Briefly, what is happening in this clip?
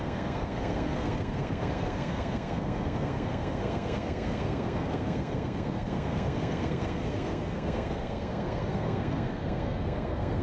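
Steady rush of wind and road noise on the riding motorcycle's camera microphone. The Honda CB650F's inline-four engine is faintly underneath, now and then gliding in pitch.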